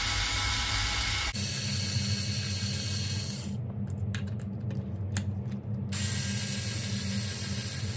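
Cordless electric screwdriver running as it backs out the screws holding an RC car's center differential, a steady motor whir with hiss. It stops for about two seconds near the middle and starts again about five and a half seconds in.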